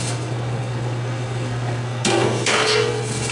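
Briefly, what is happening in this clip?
A plastic dessert cup from a microwave meal being handled and unwrapped on a counter.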